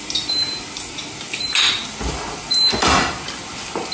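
Cooking handling sounds at the stove: two sharp clanks of cookware about a second apart, the second the louder, with a few faint short high beeps.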